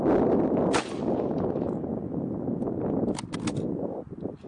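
A single shot from a Swedish M96 Mauser bolt-action rifle in 6.5×55mm, sharp and sudden about a second in, with wind rushing on the microphone. A few light metallic clicks follow later as the bolt is worked.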